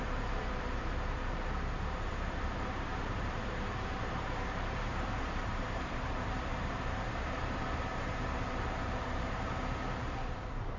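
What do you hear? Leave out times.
Steady, unbroken mechanical drone of an underground bus station, heavy and low, with several faint steady hums over it, the kind made by idling coach engines and ventilation echoing in the enclosed hall.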